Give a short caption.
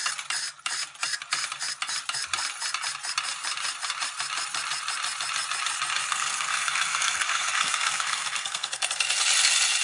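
L.J.S.M. toy oscillating steam engine running under load. Its separate exhaust strokes quickly speed up into a rapid, continuous chuffing clatter. With it comes the rattle of a belt-driven tin toy, whose loose pieces tumble inside a spinning drum.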